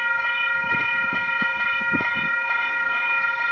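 Level crossing warning bell ringing, with a fresh strike about twice a second over a steady ringing tone: the crossing alarm is sounding for an approaching train.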